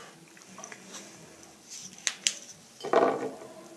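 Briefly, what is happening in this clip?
Drinking glasses handled on a tabletop: a few light clinks and knocks of glass, one with a brief ring.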